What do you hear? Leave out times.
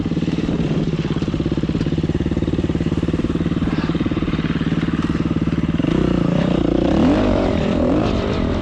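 Dirt bike engine running steadily on the trail.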